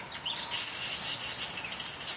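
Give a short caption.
A flock of village weavers chattering and chirping nonstop, a dense mix of quick notes and rising sweeps, with domestic hens clucking lower down now and then.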